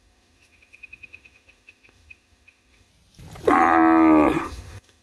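A cow mooing once, a single call of about a second and a half that starts about three seconds in, its pitch dropping slightly toward the end.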